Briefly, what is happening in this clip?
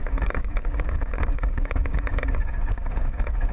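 Radio-controlled scale crawler truck driving over a rough dirt trail, heard from a camera mounted on it.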